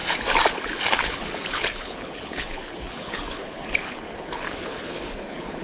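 Steady rushing of the shallow river with wind noise on the microphone, and a few light clicks and knocks from stones and the landed fish flopping on the gravel.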